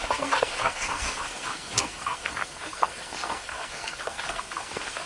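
Dry bamboo leaf litter crackling and rustling under footsteps, in many short irregular crackles, with a few brief faint squeaks in the first half.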